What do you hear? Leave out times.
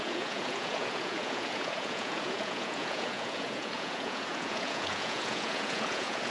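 Fast-flowing water rushing steadily and evenly, like a mountain stream in spate, with no break.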